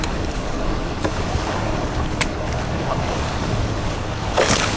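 Wind and water noise on a fishing boat, with a faint steady low motor hum setting in about two seconds in. A few sharp knocks sound, the loudest near the end.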